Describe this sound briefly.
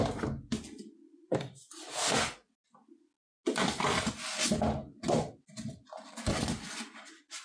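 Large spiral-bound wall calendars being handled on a table: irregular light knocks and thuds as the card-backed calendars are picked up, set down and bumped together, mixed with a few longer swishes of paper and card sliding and flipping.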